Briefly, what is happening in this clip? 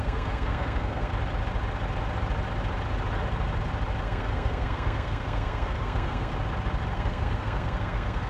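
An engine idling steadily, with a constant low rumble.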